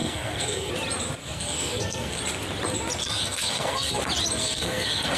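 Small birds chirping over and over in quick, high, down-and-up chirps that come thicker from about halfway through. A few sharp knocks fall around three and a half and four and a half seconds in.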